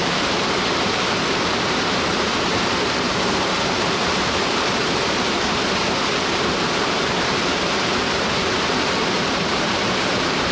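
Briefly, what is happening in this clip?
River water rushing over a small waterfall and rapids, a steady, unbroken noise.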